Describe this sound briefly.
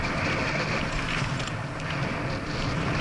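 Mountain bike riding a dirt trail.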